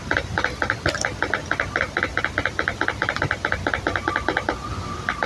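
Rapid keyboard typing: a quick, even run of small clicks, several a second, for about five seconds, then a brief pause and a few more taps near the end.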